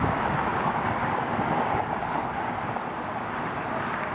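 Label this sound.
jet engine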